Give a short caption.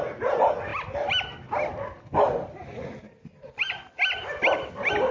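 Several dogs barking and yipping at once in a near-continuous chorus of short calls.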